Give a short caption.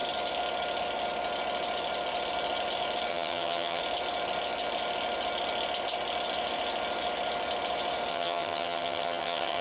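Class 67 diesel locomotive's two-stroke EMD 710 V12 engine idling steadily while the train stands in the station.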